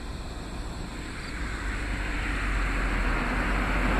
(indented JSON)
{
  "title": "五福橋, 五結鄉利澤村 - Night of farmland",
  "date": "2014-07-28 18:59:00",
  "description": "Night of farmland, Small village, Traffic Sound, Birdsong sound",
  "latitude": "24.66",
  "longitude": "121.82",
  "altitude": "4",
  "timezone": "Asia/Taipei"
}